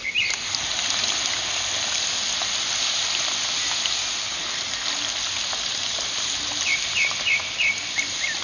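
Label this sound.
frying pan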